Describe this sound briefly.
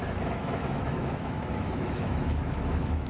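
A bus in motion heard from inside its passenger cabin: a steady low rumble of engine and road noise, with a few faint clicks over it.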